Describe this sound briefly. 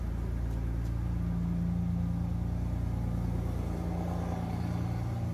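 Kale stems frying in a pan on a gas camp stove, stirred with a metal spatula.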